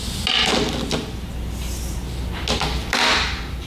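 Rubber squeegee blade being handled and slid into a plastic holder strip of a vacuum floor tool: sliding and rubbing noise with two sharp plastic clacks, about half a second in and again just after three seconds.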